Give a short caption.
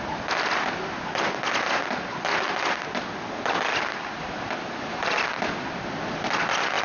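Aerial fireworks display.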